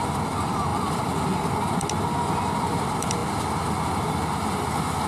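Hind 999 combine harvester and tractor engines running steadily as a dense machine drone. Two pairs of sharp clicks stand out, about two seconds in and again a little over three seconds in.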